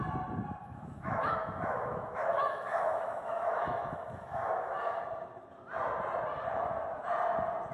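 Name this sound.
dog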